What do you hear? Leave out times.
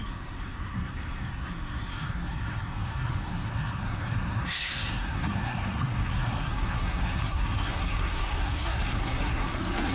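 A British Rail Class 14 'Teddy Bear' diesel-hydraulic locomotive (D9516), with its Paxman Ventura engine, runs steadily as it hauls coaches past.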